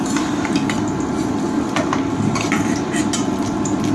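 Hot ghee sizzling steadily in a stainless steel pan while a steel spoon scoops out the fried dry fruit, clinking and scraping against the pan several times.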